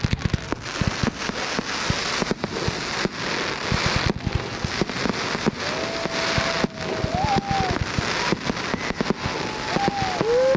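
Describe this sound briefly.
Fireworks display: a dense crackle of gold glitter shells and ground fountains, like heavy rain, broken by many sharp pops and bangs of launches and bursts.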